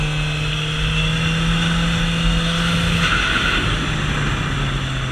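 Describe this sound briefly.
Suzuki GSX-R750's inline-four engine under way, its note falling and rising repeatedly as the throttle is rolled off and back on through a string of bends, with wind rushing on the microphone.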